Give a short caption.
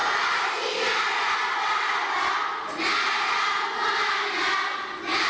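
A large crowd of children shouting in unison as they make the sign of the cross and recite its words in Swahili.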